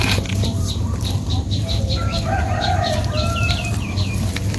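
Rapid series of short, high-pitched animal peeps and squeaks, a few of them falling in pitch about three seconds in, over a steady low hum.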